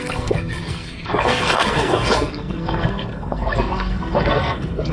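Hooked carp splashing and thrashing in the water as it is fought toward the bank, in irregular sloshing surges.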